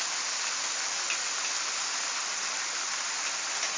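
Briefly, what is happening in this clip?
Plantain slices deep-frying in hot oil in a nonstick frying pan: a steady sizzle. In the last part a few sharp clicks and taps are heard as a slotted spatula turns the slices in the pan.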